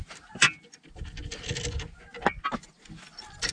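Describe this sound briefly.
Metal clinks, knocks and scraping of hand tools on the stone-dressing machine's disc shaft, as the shaft end is worked loose to slide off the worn cutting discs and their spacer washers. Irregular sharp clicks.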